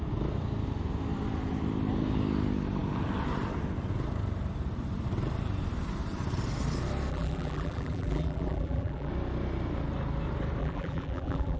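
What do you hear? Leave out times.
Yamaha SZ-16 single-cylinder motorcycle engine running while riding, with steady wind and road rumble on the handlebar camera.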